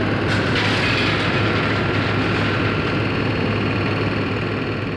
Lentzweiler, Wintger, Luxemburg - Eselborn, industry zone, foundry
An der Fertigungshalle einer Giesserei. Der Klang der Maschinen aus dem Inneren der Halle.
At a construction hall of a foundry. The sound of machines inside.